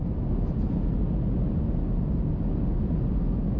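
Steady road and wind noise of a vehicle driving at highway speed, a dense low noise without any clear engine note.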